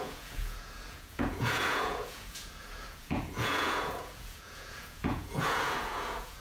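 A man breathing out hard on each rep of a dumbbell split squat, about every two seconds. A short sharp knock comes just before most of the breaths.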